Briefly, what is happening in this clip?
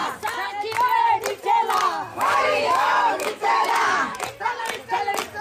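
A crowd of many voices shouting and chanting together at once, with sharp claps or clicks among them.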